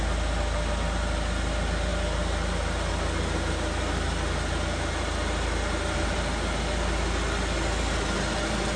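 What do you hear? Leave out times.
JCB TLT30G Teletruk's LPG-fuelled engine idling steadily, a deep even drone.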